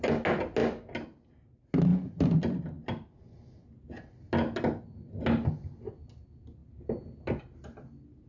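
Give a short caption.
Clicks, clinks and knocks of hand tools and metal fittings while a bonnet gas strut is unbolted from its mount.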